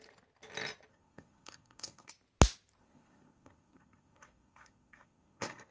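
Loose Lego pieces handled over a wooden tabletop: a thin plastic parts bag rustling, and small plastic pieces clicking and clattering, with one sharp plastic click about two seconds in.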